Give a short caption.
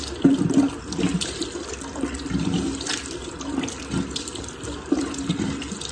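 Water running from a bathroom sink tap, with uneven splashing as facial cleanser is rinsed off the face by hand.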